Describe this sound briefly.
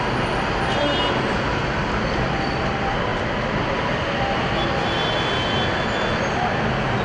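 Steady city background roar of distant traffic and engines, with a few faint short high-pitched tones scattered through it.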